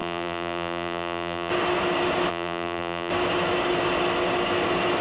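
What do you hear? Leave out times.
Metal lathe running steadily under power, its geared head giving a steady whine of several tones as a carbide insert tool turns a steel shaft.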